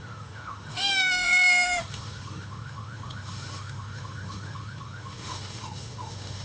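A tabby kitten gives one long, loud meow about half a second in, holding a steady pitch. Faint rapid chirps follow, repeating several times a second.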